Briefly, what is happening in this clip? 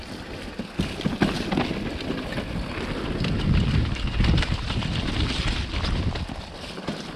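Mountain bike riding fast down a rough dirt trail, heard from a chest-mounted camera: tyre noise on dirt, with the bike rattling and knocking over bumps and wind buffeting the microphone, the level swelling and dropping as speed changes.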